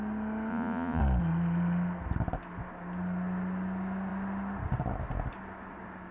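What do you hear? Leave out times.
Audi RS 4 Avant Competition Plus's 2.9-litre twin-turbo V6 pulling hard through the gears with the RS sports exhaust plus. The pitch climbs and falls back sharply at each upshift, several times, with sharp cracks on the shifts.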